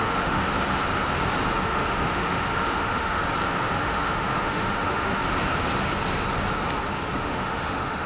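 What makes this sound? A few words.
car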